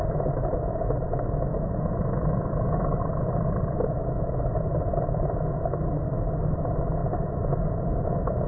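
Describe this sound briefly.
Honeybees buzzing at a hive entrance, slowed down so the massed buzz becomes a low, steady drone.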